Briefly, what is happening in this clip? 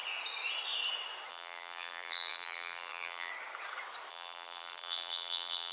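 Birds singing.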